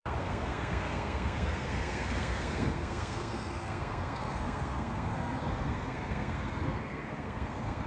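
Steady city street traffic noise from cars on a multi-lane road, with a low rumble. It cuts to silence for a moment less than half a second in.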